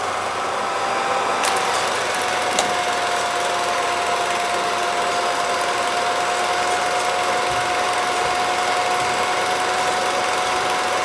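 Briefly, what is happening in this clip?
Movie projector running with a steady mechanical whir and a constant tone.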